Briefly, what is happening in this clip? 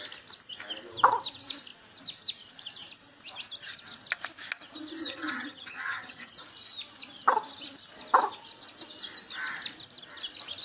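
A hen clucking among her chicks. The chicks peep constantly in thin, high cheeps, and a few short, sharp calls stand out above them. Faint taps come from beaks pecking at feed on a tiled floor.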